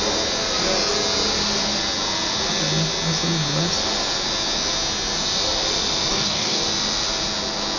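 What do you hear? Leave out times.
Tattoo machine buzzing steadily as its needle works ink into the skin of a leg.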